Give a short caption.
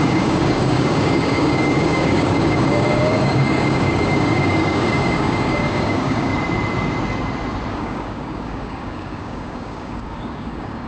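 A tram pulling away from the stop, its IGBT-VVVF traction inverter (Times Electric) whining over wheel rolling noise.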